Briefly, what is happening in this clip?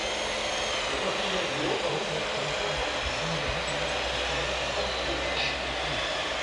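Scale RC Komatsu hydraulic excavator working: the steady hum and whine of its hydraulic drive, changing pitch as the arm and bucket move, with a babble of voices in the background.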